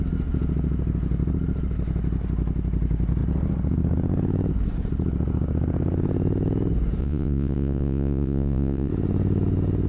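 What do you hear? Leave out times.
Triumph Speed Twin 1200's parallel-twin engine pulling under way, its pitch rising steadily through each gear.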